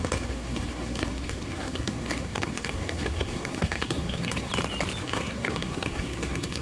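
Water drops tapping on a tent fly, heard from inside the tent: scattered, irregular light taps, one louder tap about four seconds in.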